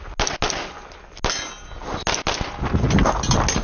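Competition pistol shots fired rapidly at a shooting stage: a quick pair about a quarter second apart, a single shot near the middle followed by a brief high ringing, then another quick pair.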